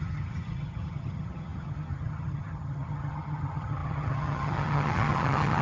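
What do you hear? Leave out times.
A road vehicle passing close by.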